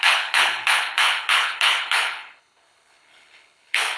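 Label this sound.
mallet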